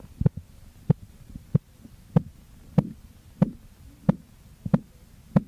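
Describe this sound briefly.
Korotkoff sounds heard through a stethoscope over the brachial artery as a manual blood-pressure cuff deflates.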